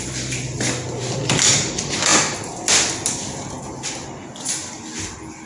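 Hinged interior closet door being opened: a few short clicks and knocks from the latch and door in the first three seconds, then quieter handling noise.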